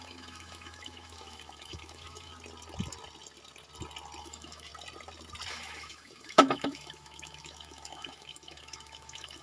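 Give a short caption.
Bamboo water knocker (pancurendang): water trickles steadily into a pivoted bamboo tube, which tips over when full and strikes the bamboo log beneath with a sharp knock.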